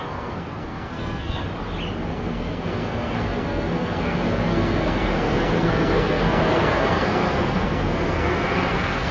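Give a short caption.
Steady road traffic.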